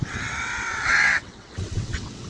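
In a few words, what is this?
crow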